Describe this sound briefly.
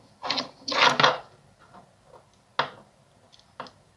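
Irregular clicks and scrapes of metal spade terminals and a small screwdriver against a Makita impact driver's plastic trigger switch, as the connectors are worked on its tabs.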